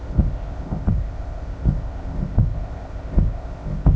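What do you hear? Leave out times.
Car windshield wipers sweeping steadily, heard from inside the car.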